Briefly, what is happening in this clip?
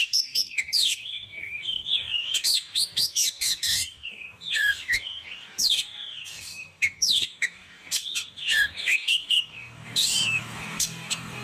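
Oriental magpie-robin singing without pause in quick, varied phrases of loud whistles and sharp rapid notes.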